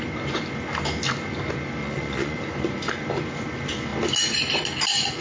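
Metal spoon clinking and scraping against a plate: a few scattered light taps at first, then a quick run of ringing clinks in the last second and a half.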